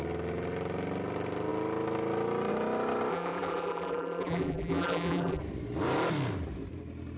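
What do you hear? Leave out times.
Suzuki GSX1400's inline-four running through a bespoke stainless steel shotgun-style exhaust: it idles steadily just after starting.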